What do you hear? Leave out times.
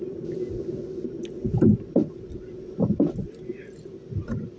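A large pan of thick chili being stirred with a spoon.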